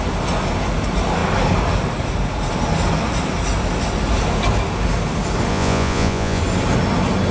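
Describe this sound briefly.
Freight train of autorack cars rolling past close by: a steady, loud noise of steel wheels running on the rails, with faint clicks as the wheels pass over the rail joints.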